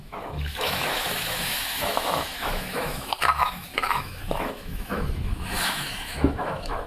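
Guajillo chile salsa poured into a hot pan of frying chayote, starting a steady sizzle about a second in, with a spatula clicking and scraping against the pan as it is stirred.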